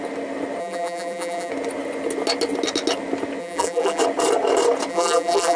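Wooden toy car parts clicking and rubbing as they are handled: the body pressed onto the wheeled chassis and the car set down and turned on a tabletop. An irregular run of small knocks and scrapes lasts about four seconds, then cuts off suddenly.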